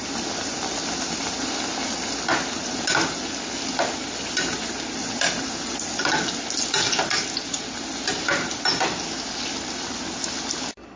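Dough pieces deep-frying in oil in an aluminium pot, sizzling steadily. From about two and a half seconds in, a metal slotted spoon turns them and clinks sharply against the pot over a dozen times. The sizzle cuts off suddenly near the end.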